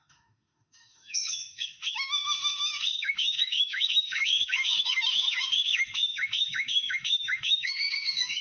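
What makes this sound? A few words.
lory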